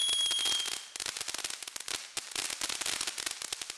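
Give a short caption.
Black Cat Neighbor Hater fireworks fountain burning.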